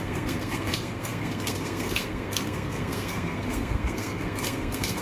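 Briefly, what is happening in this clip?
Mirror cube being turned by hand: its plastic layers click in quick, irregular clicks as they are twisted.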